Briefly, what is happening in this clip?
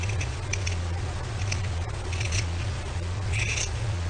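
Scissors snipping through fabric: about eight short cuts, some in pairs, spread irregularly.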